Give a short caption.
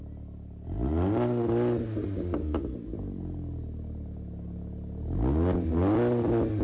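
Exhaust of a VW Golf GTI Performance's turbocharged 2.0-litre four-cylinder, heard at the tailpipe while the parked car is revved again and again in short blips, falling back to idle between them.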